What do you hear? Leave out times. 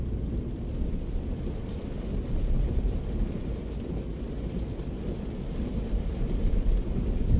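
Road noise heard from inside a Daihatsu Terios driving in heavy rain: a steady low rumble of the engine and tyres on the wet road.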